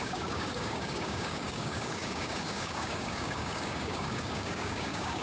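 Steady rush of a wide, fast-flowing river swirling past a rocky bank.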